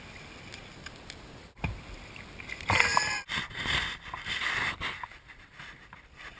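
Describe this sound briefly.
Water splashing and lapping against an inflatable packraft as it is paddled.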